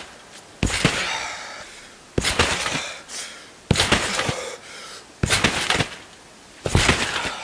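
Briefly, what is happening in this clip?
A person bouncing on a trampoline.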